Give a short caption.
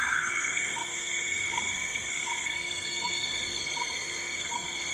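Nature documentary soundtrack between lines of narration.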